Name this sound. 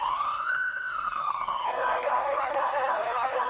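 siren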